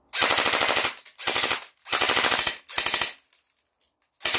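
Electric M4 airsoft rifle firing six short full-auto bursts, each a fast, even rattle of shots, with a pause of about a second before the last two. Its battery is not fully charged.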